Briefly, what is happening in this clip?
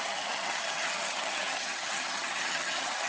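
Small turbine engine of an XXL radio-controlled EC-120 scale model helicopter, running steadily with a thin, high-pitched whine over the noise of the turning rotor while the model hovers low and sets down on the grass.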